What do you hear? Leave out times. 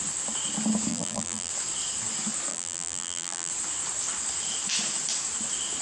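Rabbits feeding at a plastic tray on a tile floor.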